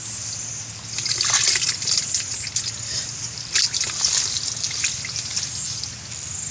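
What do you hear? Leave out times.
Hands groping in shallow muddy water, making small irregular splashes and drips.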